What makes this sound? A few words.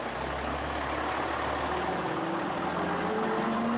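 bus engine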